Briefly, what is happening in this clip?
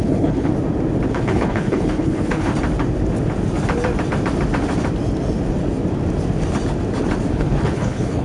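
Steady low rumble in the cabin of an Airbus A320 rolling along the runway and taxiway just after touchdown: engine and wheel noise through the fuselage, with a few faint clicks and rattles.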